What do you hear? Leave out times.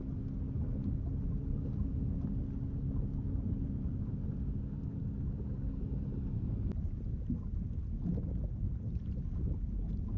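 Wind buffeting a boat-mounted camera's microphone, a loud, steady low rumble.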